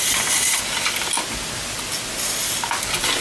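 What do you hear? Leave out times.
Mostly quiet, with faint scattered clicks and light handling sounds as a curling iron is worked into a section of hair, its clamp and barrel clicking now and then.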